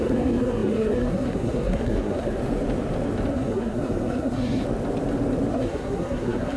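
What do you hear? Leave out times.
Steady road and engine noise heard from inside a car's cabin while driving: a low, even drone of engine and tyres on the road.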